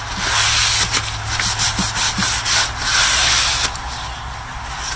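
Cloth rag rubbing over the wooden slats of a crate, wiping off wet stain in a run of scratchy strokes that stops about four seconds in.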